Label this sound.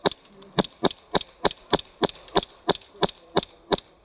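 airsoft pistol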